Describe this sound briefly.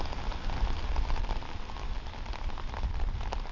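Rain falling steadily, a dense even patter of drops.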